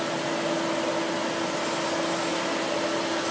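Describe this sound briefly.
Steady mechanical hum and hiss with a faint steady tone.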